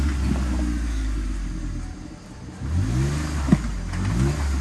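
Off-road Jeep's engine revving in surges while crawling over a rock obstacle. The revs rise, sag around two seconds in, then climb again, with a short sharp knock just before four seconds in.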